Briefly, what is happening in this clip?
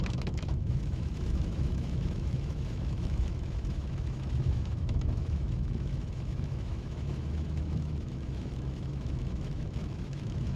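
Rain pattering on a moving vehicle's glass and body, heard from inside, over the steady low rumble of the engine and tyres.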